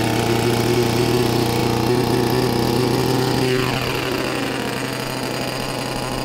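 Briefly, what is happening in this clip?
Small glow-fuel model engine of a 1980 GMP Cricket RC helicopter, started with a hand-held electric starter.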